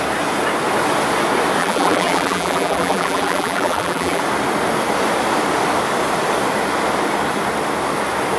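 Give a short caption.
Boat engine running at a steady drone with rushing water, a fast low throb underneath.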